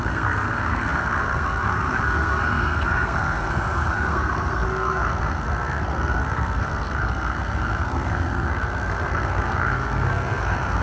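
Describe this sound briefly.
Whine of the electric motor and three-blade propeller of an E-flite T-28 Trojan RC airplane in flight, wavering over a low rumble.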